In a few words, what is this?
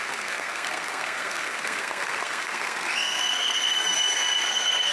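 audience applause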